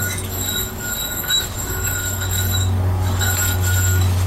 Soundscapes > Urban
metal tubes concrete
Small small metal tube softly brushed against concrete. Recorder with a Zoom h1n.
brushed, metal, tube